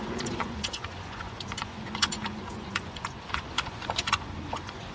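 Small box-end wrench clicking and clinking on the 8 mm hold-down bolt of a camshaft position sensor as it is lifted off and refitted again and again, tightening the bolt a bit at a time. The clicks are irregular, several a second.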